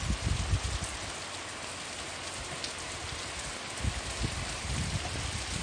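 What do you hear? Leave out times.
Heavy rain falling steadily on wet brick paving and grass, an even hiss.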